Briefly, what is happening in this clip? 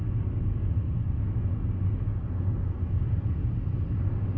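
Steady, deep road rumble of a car at freeway speed, heard from inside the cabin: tyre and engine noise with no change in pace.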